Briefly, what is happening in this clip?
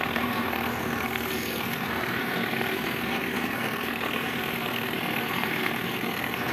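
Preet 6049 tractor's four-cylinder diesel engine running steadily at about 1500 rpm under full load, pulling a disc harrow through ploughed soil.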